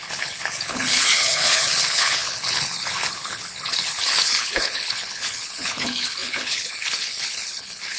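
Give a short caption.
Pieces of katla fish sizzling as they fry in hot mustard oil in a kadai, the hiss swelling and easing as a wooden spatula turns them.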